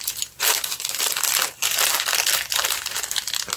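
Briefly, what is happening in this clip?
Clear zip-top plastic bag crinkling in bouts as it is handled and pulled open.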